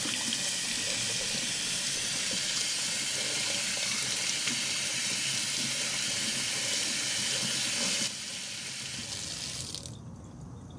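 Water running from a tap into a sink as hands are washed under it. The flow steps down about two-thirds of the way through and stops shortly before the end.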